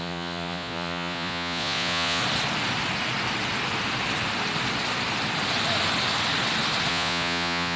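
Water spilling over a pool's concrete overflow edge in a low cascade: a steady rushing that grows louder about one and a half seconds in.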